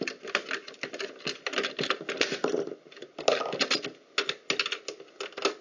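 Irregular small clicks and rattles of plastic and metal parts as the circuit board is handled and tugged in the docking station's plastic housing, with two short lulls around the middle.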